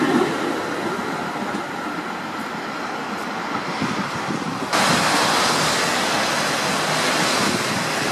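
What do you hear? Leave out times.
Electric trams running along street rails, a steady rumble of wheels on track and traction motors, with light clatter over the rail joints.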